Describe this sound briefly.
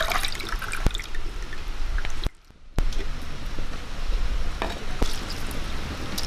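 Raw rice washed by hand in a bowl of water: irregular swishing and dripping as the grains are stirred and handled.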